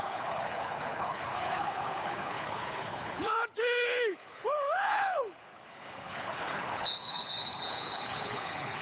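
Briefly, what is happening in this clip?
Basketball game in a gym: a ball dribbling on the hardwood floor under steady crowd and player noise.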